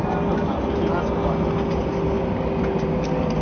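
Airliner cabin noise during taxi after landing: the jet engines running steadily at taxi power under a continuous cabin roar with a steady hum.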